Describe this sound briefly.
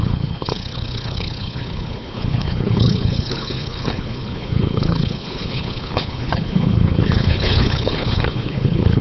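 Domestic cat purring steadily.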